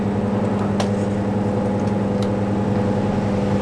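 Steady low electrical hum from running valve amplifier test gear on the bench, with a single click about a second in.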